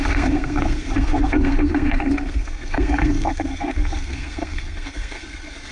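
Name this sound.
sailboat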